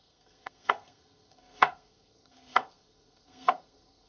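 Heavy Serbian chef's knife slicing ginger root on a wooden cutting board: sharp knocks of the blade hitting the board, slow and even at about one a second.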